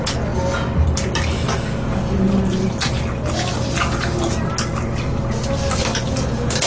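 Close-up eating sounds of jajangmyeon noodles: wet chewing and lip smacks, then a loud slurp of noodles near the end.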